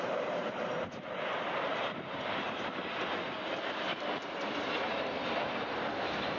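Jet airliner on its landing approach passing close, its engines making a loud, steady rush of noise.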